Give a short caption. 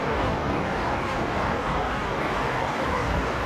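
Steady road traffic noise of a busy city avenue, with cars and buses running past.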